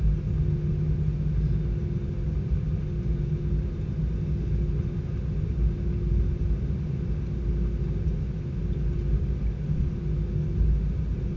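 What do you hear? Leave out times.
Airbus A320-214's CFM56 engines idling as the airliner taxis, heard inside the cabin: a steady low rumble with a hum.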